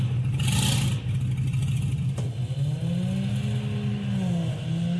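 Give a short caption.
SUV engines revving hard under load in a vehicle tug of war, the pitch rising and falling over and over and easing off briefly a few times.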